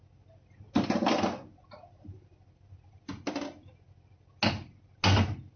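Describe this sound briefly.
Sharp metal clanks and knocks of a Toyota Passo steering rack being shifted, clamped and lifted against a steel bench vise: about ten separate strikes.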